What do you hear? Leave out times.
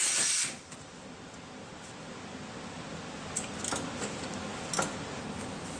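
Pneumatic air ratchet fitted with an Allen bit.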